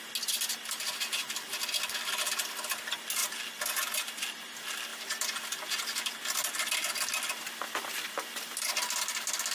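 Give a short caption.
Metal dial-indicator alignment gauge being handled on a cast-iron table saw top: irregular clicks, clacks and light scrapes as it is set down, slid along the miter slot and its knobs adjusted. A faint steady hum sits under it.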